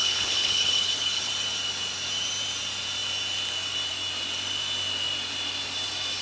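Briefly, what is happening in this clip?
Esky Big Lama coaxial electric RC helicopter in flight.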